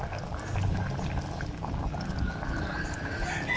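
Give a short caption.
Fish soup boiling steadily in a metal pot, a continuous crackly bubbling.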